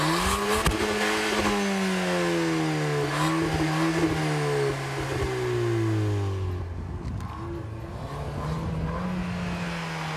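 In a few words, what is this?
car exhaust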